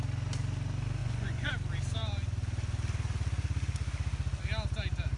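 A four-wheeler (ATV) engine running steadily while it is ridden, a deep, fast, even putter.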